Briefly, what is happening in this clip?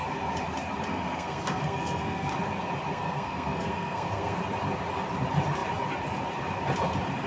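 Passenger train carriages running along the track, heard from the back of the train: a steady rumble of wheels on rail with a faint steady whine and scattered clicks as the wheels pass over rail joints.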